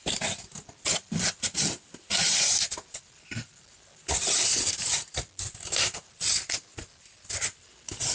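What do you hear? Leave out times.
Thin plastic wrapping and a cardboard box being handled and unpacked: irregular crinkling and crackling.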